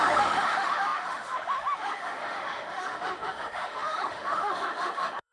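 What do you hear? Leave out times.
Laughter: a quick, pulsing snicker.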